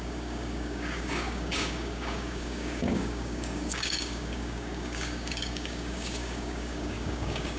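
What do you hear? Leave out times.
Kitchen handling sounds: scattered knocks and clicks as things are handled on the counter.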